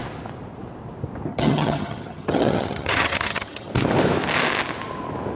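Aerial fireworks going off: three sharp bangs, about one and a half, two and a half and four seconds in, with dense crackling of bursting stars after the second and third.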